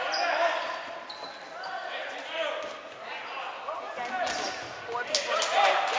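Dodgeballs bouncing on a hardwood gym floor, with a few sharp bounces near the end, among players' voices.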